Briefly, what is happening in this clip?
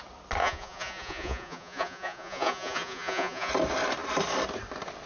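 Handling noise from a Tesla Model X's plastic lower dashboard trim and its felt sound-deadening being pried and pulled loose.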